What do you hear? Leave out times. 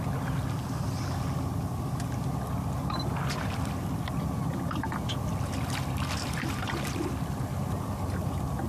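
Engine of the motor vessel MV Inside Passage running steadily underway, a low even drone with a faint hiss of water and wind over it.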